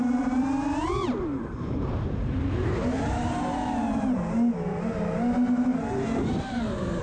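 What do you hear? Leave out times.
FPV quadcopter's brushless motors whining over a rushing noise, the pitch swooping up and down again and again as the throttle is worked.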